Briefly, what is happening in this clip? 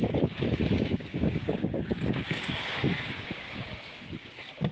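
Wind buffeting the microphone over sea water lapping around a small outrigger boat.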